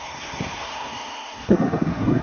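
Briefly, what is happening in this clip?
Multiplex FunCub's electric motor and propeller whining in flight, several steady high tones over a faint hiss.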